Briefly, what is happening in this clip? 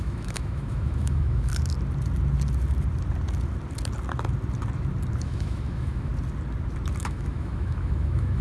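Two dogs, a border collie and a papillon, gnawing dried veal shin bones: irregular sharp cracks of teeth on bone, over a steady low rumble.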